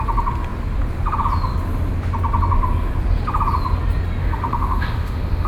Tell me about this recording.
Birdsong, Frogs sound, Aircraft flying through